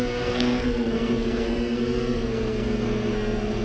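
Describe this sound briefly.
Ski-Doo Summit snowmobile's two-stroke engine running under way across snow.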